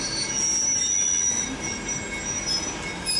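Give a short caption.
Train rolling slowly along the track, its wheels squealing in several high, steady tones that come and go over a low rumble.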